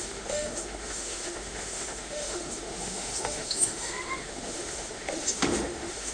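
Sesame seeds dry-roasting in an aluminium kadai, stirred with a wooden spatula: a steady rustling scrape of seeds sliding over the pan, with scattered light ticks and one sharper knock of the spatula near the end.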